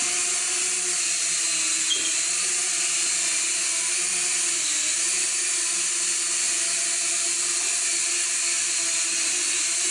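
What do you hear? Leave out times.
Eachine H8C mini quadcopter's motors and propellers buzzing steadily as it hovers and flies, the pitch wavering a little as the throttle changes.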